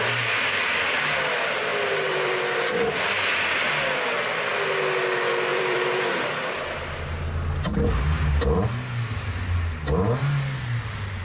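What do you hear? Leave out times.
Ford car engine, fitted with an open cone air filter, running.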